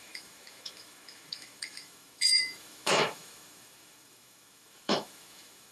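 Small steel wheel-hub parts (bearings, washers, spacer) and a hand tool being handled and set down on a workbench: a run of light metallic clinks, one brighter ringing clink nearly two and a half seconds in, then a few sharp knocks.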